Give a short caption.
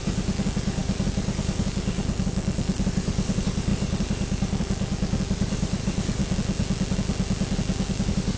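Steady electrical buzz and hiss from a blank stretch of videotape playing back, with a low, fast-pulsing buzz, faint hum tones and a thin high whine.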